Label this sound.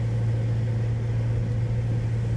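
car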